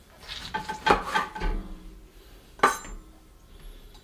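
Chef's knife cutting lemon halves on a wooden cutting board: a few sharp knocks of the blade against the board, the loudest about a second in with a brief metallic ring, another near three seconds in.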